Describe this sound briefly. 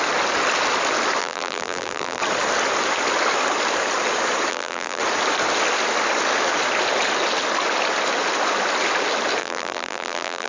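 Fast river current rushing over rapids, a steady roar of water.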